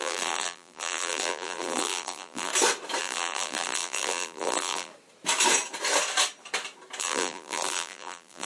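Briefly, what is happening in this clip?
Metal-tube stilt legs of a robot costume clanking and rattling as they are walked, a fast, irregular run of sharp metallic clinks and knocks at the joints and round metal feet on a concrete floor.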